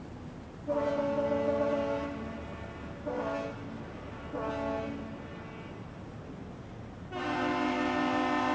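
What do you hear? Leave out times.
Captain's salute exchanged on air horns: the tug-barge Clyde S. VanEnkevort / Erie Trader sounds one long and two short blasts, and the Aerial Lift Bridge's horn answers with one long and two short.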